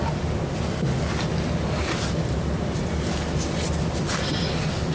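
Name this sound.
room tone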